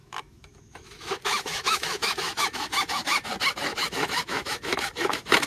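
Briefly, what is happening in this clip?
A hacksaw cutting through PVC plastic pipe in quick back-and-forth strokes, in three bouts.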